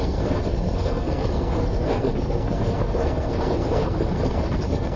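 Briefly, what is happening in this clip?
Wind rushing over the microphone at an open coach door of a fast-moving passenger train, over the steady running noise of its LHB coaches on the rails, with faint irregular clicks.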